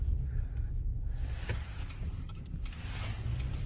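Cabin noise inside a 2021 GMC Canyon pickup on the move: a steady low engine and road rumble, with a hiss that swells about a second in and eases near the end.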